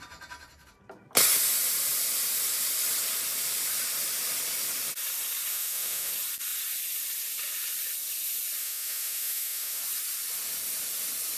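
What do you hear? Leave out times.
A hand plasma cutter hissing steadily as it cuts a steel plate.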